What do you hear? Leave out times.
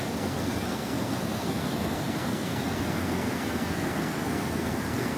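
Whitewater of a boulder-strewn mountain river rushing steadily over rapids.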